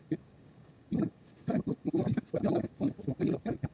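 A person's voice talking in short, quick syllable bursts, the words not made out, with a brief pause about half a second in.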